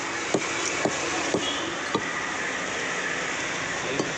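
Heavy curved butcher's cleaver chopping goat meat on a wooden chopping block: about five sharp chops, one every half second, then a pause of about two seconds with only steady background noise.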